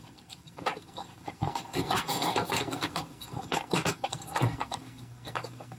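Plastic action-figure accessories being handled: irregular small clicks, taps and scrapes as fingers fit gear onto the figure's backpack, busiest in the middle.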